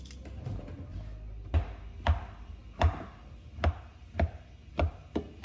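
Hot boiled potatoes being mashed in a pot with a hand masher: about ten dull thuds, roughly two a second, starting about one and a half seconds in.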